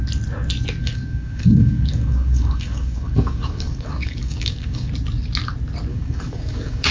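A six-week-old puppy chewing a crushed raw bone-in chicken wing: faint chewing with a scatter of small clicks, a low thump about one and a half seconds in, and a sharp click near the end.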